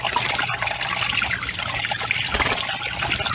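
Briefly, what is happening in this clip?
Steady trickle of water running over the rocks of a small garden pond, broken by a few brief splashes of small birds bathing.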